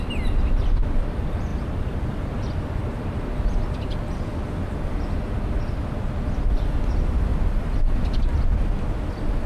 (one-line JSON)
{"title": "Bowen Ave, Auckland 1010", "date": "2010-09-30 14:37:00", "description": "Birds birds birds...", "latitude": "-36.85", "longitude": "174.77", "altitude": "1", "timezone": "Pacific/Auckland"}